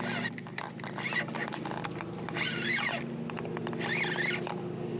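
Spinning reel being cranked to bring a hooked fish in, with small clicks, over a steady low hum. Several short, high, squeaky chirps rise and fall about one, two and a half and four seconds in.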